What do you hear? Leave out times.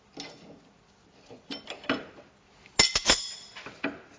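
Metal hand tools clinking and knocking on steel suspension parts: scattered sharp clinks.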